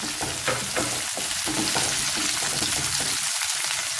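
Cubed onion, capsicum and green chillies sizzling steadily in hot oil in a kadai as they sauté, with fine crackles, stirred with a wooden spatula.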